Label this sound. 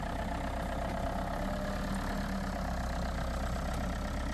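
engine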